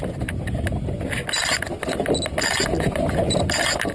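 Steady low rumble of a fishing boat at sea, broken by three short hissy bursts about a second apart as a hooked cod is worked at the surface beside the hull.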